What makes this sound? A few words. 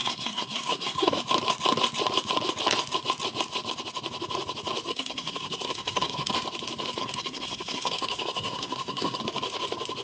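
rubbing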